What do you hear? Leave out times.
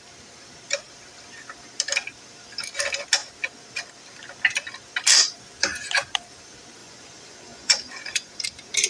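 Small plastic toy train wagon parts clicking and clattering as they are pulled apart and handled, in irregular taps and snaps.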